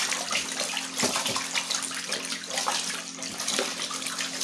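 Water sloshing and splashing in a large plastic basin as a stick stirs nitrosol powder into it, in repeated irregular swishes.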